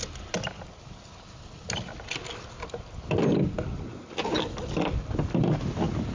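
Ratchet strap being released by hand: the metal ratchet buckle clicking and clacking several times, with the loudest clacks from about three seconds in.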